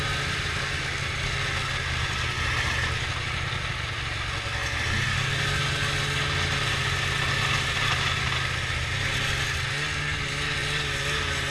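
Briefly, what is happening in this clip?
Ski-Doo snowmobile engine running under way.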